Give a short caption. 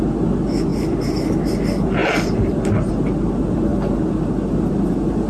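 A mouthful of white dirt (edible white clay) being chewed close to the microphone.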